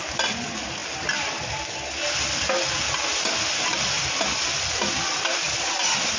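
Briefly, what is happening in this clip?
Oysters and egg frying on a large flat pan, sizzling steadily, with metal spatulas scraping and clicking against the pan as the food is turned and chopped.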